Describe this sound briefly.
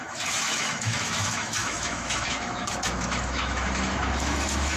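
Hand pruning shears snipping dormant grapevine canes in sharp clicks.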